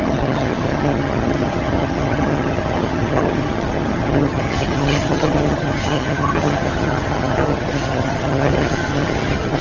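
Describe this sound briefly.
A JR 211 series 5000 subseries electric train running, heard from inside the car: steady rolling noise with clicks from the wheels passing over rail joints.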